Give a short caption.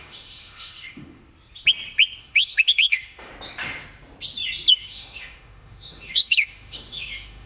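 Red-whiskered bulbul singing.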